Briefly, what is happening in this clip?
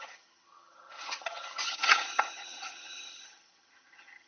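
A cardboard sleeve being slid off a metal Blu-ray steelbook case.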